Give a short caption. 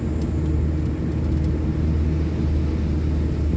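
Car driving, heard from inside the cabin: a steady low rumble of engine and road noise.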